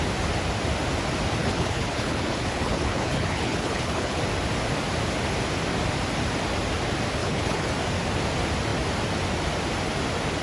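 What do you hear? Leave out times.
Steady, unbroken rush of flowing water, a creek or waterfall running hard.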